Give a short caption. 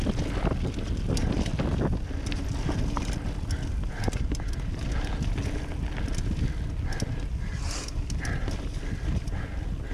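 Mountain bike ridden over rough singletrack: a steady run of knocks and rattles from the bike over the trail, with tyre noise and wind on the microphone.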